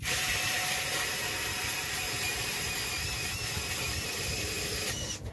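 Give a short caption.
Cordless drill turning an ice auger into the ice. It gives a few short bursts.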